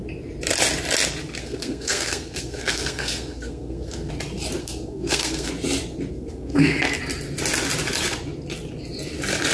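Close-miked eating of crispy fried chicken: irregular crunching bites and chewing, mixed with crinkling of paper wrappers and a sauce packet being handled.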